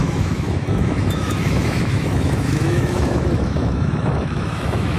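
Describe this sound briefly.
Steady road and engine noise from a moving vehicle in traffic.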